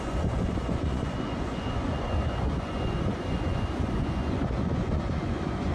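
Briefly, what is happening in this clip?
Metro-North electric commuter train pulling in along the platform and slowing to a stop, with a steady rumble.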